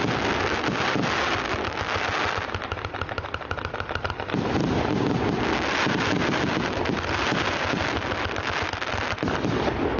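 A 1088-shot firework cake firing in rapid succession: a continuous rattle of launches and bursting shells. About two and a half seconds in, the low end thins for about two seconds into a fast run of crackles.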